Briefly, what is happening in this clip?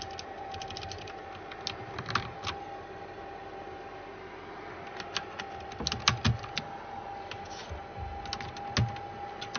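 Mechanical keyboard with clicky blue switches (KLIM Domination) being pressed, giving sharp key clicks in quick runs with pauses between them.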